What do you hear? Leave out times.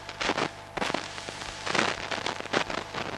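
Irregular crackling and popping in clusters over a steady electrical hum, the kind of noise found on the soundtrack of an old film transfer.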